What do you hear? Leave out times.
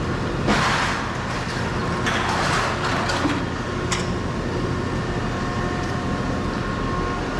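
Steady low machinery hum, like an idling engine, under irregular bursts of rustling and clatter as a plastic bag of cans is handled.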